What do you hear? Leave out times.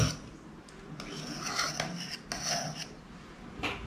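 Wire whisk scraping and clicking against a saucepan as it stirs a thick chocolate cream, in an irregular run of short strokes.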